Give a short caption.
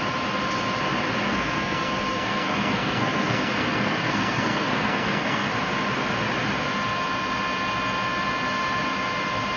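Jet engine and airflow noise heard from inside a jet trainer's cockpit in flight: a steady rush.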